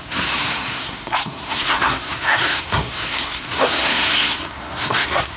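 Wet squishing and squelching of a soapy bath slime and thick lather being squeezed and kneaded by hand, in irregular bursts with a foamy hiss.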